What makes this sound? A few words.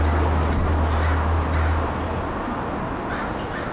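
traffic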